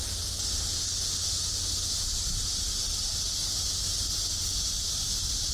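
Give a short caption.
Outdoor ambience: wind buffeting the microphone in a low steady rumble, with a steady high-pitched hiss over it.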